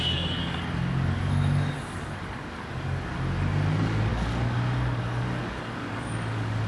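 Steady low rumble of a motor vehicle engine and road traffic, with a brief high chirp at the start and a short click near the end.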